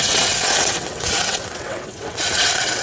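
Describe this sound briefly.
Butter sizzling as it melts in a hot stainless-steel pot.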